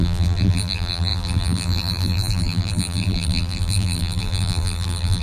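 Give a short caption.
Insects trilling in a high, rapidly pulsing drone, with wind buffeting the microphone in a low, uneven rumble.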